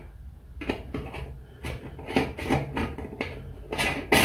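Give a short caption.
Fill cap being fitted and screwed onto the reservoir of a one-shot lube pump: a string of short clicks and scrapes.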